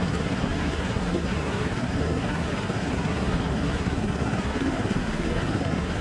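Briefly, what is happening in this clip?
US Navy MH-60 Seahawk helicopter running on a carrier deck, its turbines and main rotor giving a loud, steady low thrum under a rushing hiss.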